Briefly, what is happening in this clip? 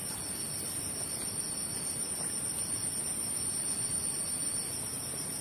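Insects droning in a steady, shrill, high-pitched buzz held at one pitch.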